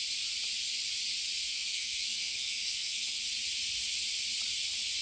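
Many bees buzzing around a flowering tree, a faint low hum of wings, under a loud, steady high-pitched hiss.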